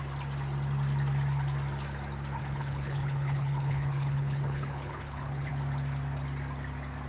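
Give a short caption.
Water spilling in many thin streams off the ledge of a rock waterfall into a pond, over a steady low hum from the pond pump, which is noisy while it beds in.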